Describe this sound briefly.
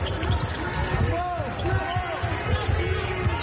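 Basketball being dribbled and sneakers squeaking in short, repeated chirps on a hardwood court, over a steady arena crowd murmur.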